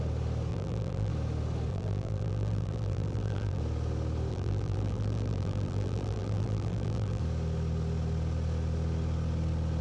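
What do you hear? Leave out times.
Cessna 172's piston engine and propeller droning steadily in flight, heard from inside the cabin: a loud, even drone made of several steady tones over a rushing hiss.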